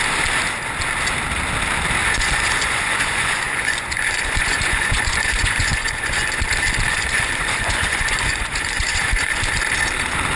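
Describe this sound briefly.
Mountain bike ridden fast down a rough dirt and rocky trail: a steady rush of wind on the camera microphone with rumble, and frequent irregular knocks and rattles as the bike bounces over rocks and bumps.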